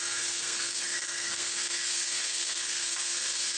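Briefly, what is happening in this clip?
Chicken and vegetables sizzling steadily in hot oil in a wok while being stir-fried with a spatula, with a few light scrapes and taps of the spatula on the pan. A steady low hum runs underneath.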